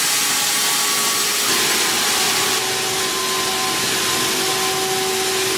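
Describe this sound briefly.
Wravor WRC 1000 horizontal band sawmill running.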